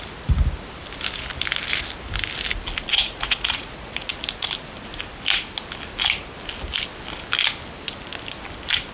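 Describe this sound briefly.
A metal potato masher squashing ripe bananas in a glass bowl: irregular wet squishing strokes and sharp clicks.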